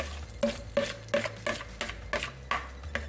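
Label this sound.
spoon and bowl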